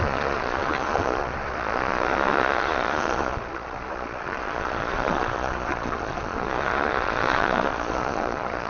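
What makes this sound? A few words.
waves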